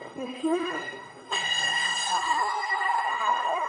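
Air horn sounding the start of a footrace: a sudden, steady blast that begins about one and a half seconds in and holds on, after a voice calling out.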